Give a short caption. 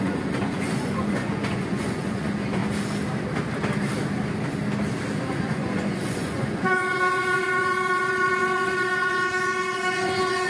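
Passenger train running, heard from inside a coach: a steady rumble of wheels on the track.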